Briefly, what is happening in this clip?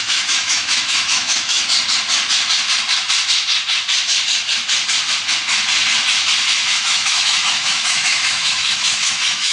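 Santa Fe 3751, a 4-8-4 Northern steam locomotive, working hard under load: a rapid, even beat of steam exhaust chuffs with hiss, growing louder as it approaches.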